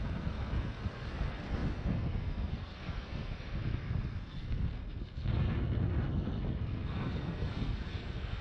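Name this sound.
wind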